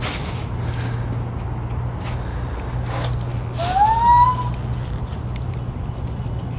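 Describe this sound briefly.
Footsteps crunching on dry leaves down stone steps over a steady low hum of city traffic.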